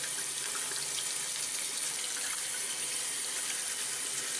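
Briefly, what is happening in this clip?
Bathroom sink tap running steadily.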